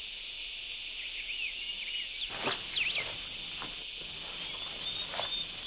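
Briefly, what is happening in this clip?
Outdoor ambience of insects chirring steadily at a high pitch.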